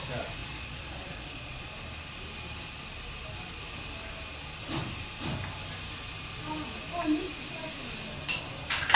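Carrom striker shots: sharp clacks of the striker hitting carrom men and the board's wooden frame. Two come about halfway through, and a louder cluster of clacks near the end.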